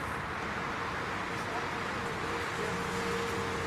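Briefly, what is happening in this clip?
Steady outdoor background noise of the kind distant road traffic makes.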